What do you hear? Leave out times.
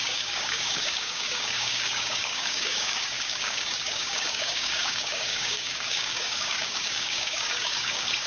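Steady splashing of water falling into a koi pond, churning its surface.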